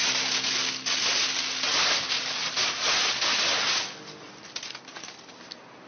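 A large sheet of paper crumpled hard between two hands: a loud, dense crackling rustle for about four and a half seconds, then a few fainter crinkles.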